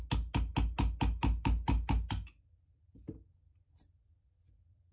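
Small hammer tapping a steel pin punch to drive the extractor pin out of an AR-10 (.308) bolt: a quick, even run of sharp metallic taps, about six a second, stopping about two and a half seconds in. A single softer knock and a faint click follow.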